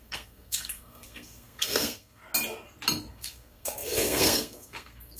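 Metal spoons and chopsticks clinking and scraping against ceramic bowls during a meal of kimchi stew, with wet eating noises; the loudest is a slurp of the stew lasting most of a second, about three and a half seconds in.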